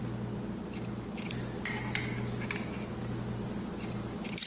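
Ring of metal measuring spoons clinking against each other and tapping a ceramic bowl while lemon juice is spooned out: scattered light clicks, then a louder clatter near the end.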